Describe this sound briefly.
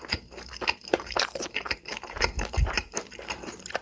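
Close-miked chewing of food with many irregular, crisp crunches.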